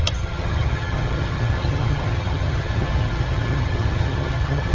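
Isuzu truck's diesel engine idling, heard from inside the cab, with a sharp click about a quarter second in as the heater fan knob is turned to its lowest speed. A thin steady whine then sets in and holds: the newly fitted blower fan running on speed 1.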